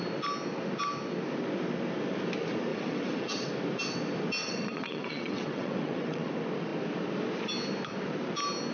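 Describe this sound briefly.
Hand hammer striking a red-hot 1085 steel knife blank against the horn of an anvil, each blow ringing.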